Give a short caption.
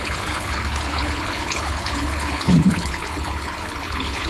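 Homemade tabletop fountain running: thin streams of water falling from a tray onto stones and into the basin, a steady splashing trickle over a low hum.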